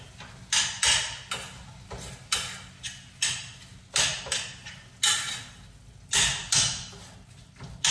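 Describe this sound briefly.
A spoon chopping and breaking up ground beef in a pan.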